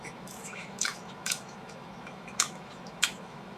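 A mouthful of crisp kakiage vegetable tempura being chewed: about five quiet, sharp crunches at irregular intervals.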